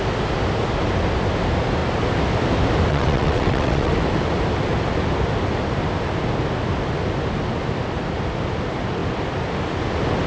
公舘村, Lüdao Township - behind the rock
behind the rock, sound of the waves, Traffic Sound
Zoom H2n MS +XY
Lüdao Township, Taitung County, Taiwan, October 2014